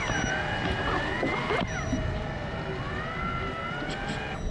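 Electric fishing reel winding in line, its motor whine sliding down and up in pitch several times, with a sharp click about one and a half seconds in, over a low rumble.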